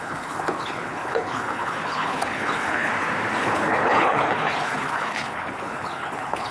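A few sharp metal clicks as needle-nose pliers squeeze the spring clamp on a fuel hose and work the hose off a lawn-engine fuel pump. Behind them is a steady outdoor background noise that swells and fades about halfway through.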